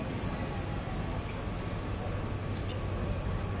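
Steady rushing noise of floodwater churned along the tracks as a suburban electric train moves slowly through it, with one sharp click about three seconds in.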